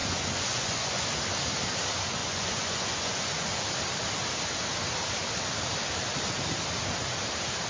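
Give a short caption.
Steady loud rush of a fast mountain river's whitewater rapids pouring over boulders.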